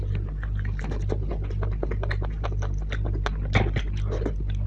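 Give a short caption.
Close-miked eating sounds of a man chewing and biting bone-in meat curry and puris, eaten by hand: wet chewing with many small irregular clicks and squishes, over a steady low hum.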